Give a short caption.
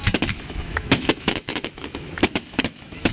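Fireworks display.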